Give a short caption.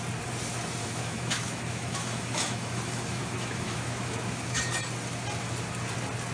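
Noodles and meat sizzling on a large flat-top griddle at a Mongolian barbecue station, a steady hiss, while metal spatulas scrape the steel and clink against it a few times.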